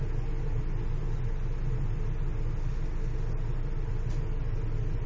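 Steady low rumble of a research ship's engines and onboard machinery, even throughout with no distinct events.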